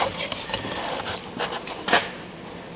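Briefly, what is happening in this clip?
Rubbing and several light knocks as a sport mirror is handled and pressed against a car door by a gloved hand.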